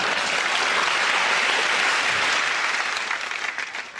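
Studio audience applauding, dying away over the last second or so.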